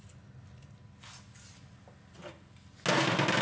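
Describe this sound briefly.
Metal tool clatter while the outer spindle nut goes onto a Dana 30 front axle hub.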